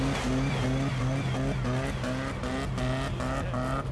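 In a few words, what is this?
car engine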